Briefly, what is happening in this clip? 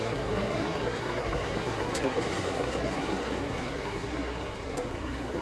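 Loaded bitumen tank wagons of a freight train rolling past on the rails.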